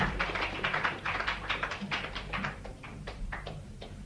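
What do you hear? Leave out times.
Audience applauding, the clapping thinning out and getting quieter.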